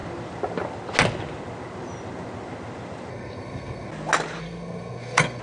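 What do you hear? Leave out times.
Golf club striking a golf ball off a driving-range mat.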